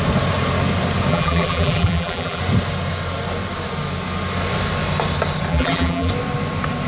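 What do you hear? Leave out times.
John Deere 350D LC excavator's diesel engine running steadily as the machine swings and digs a trench.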